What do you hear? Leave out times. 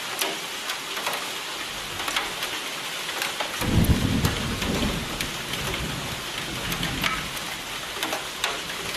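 Steady rain hissing, with scattered sharp drop ticks.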